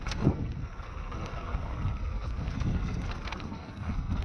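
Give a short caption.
Mountain bike ridden fast down dirt singletrack: wind rushing over the helmet camera's microphone, tyres rolling on the dirt, and frequent knocks and rattles as the bike goes over bumps and roots.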